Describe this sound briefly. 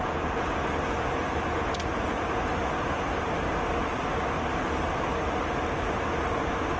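Steady cabin noise of a jet airliner at cruise.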